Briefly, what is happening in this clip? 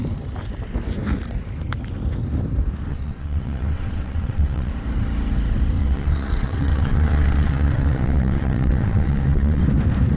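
Wind buffeting the phone's microphone: an uneven low rumble that swells and fades.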